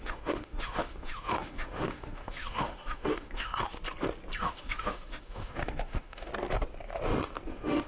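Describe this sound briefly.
A person crunching and chewing frozen ice blocks coated in matcha powder: a fast, continuous run of crunches as the ice is bitten and ground between the teeth.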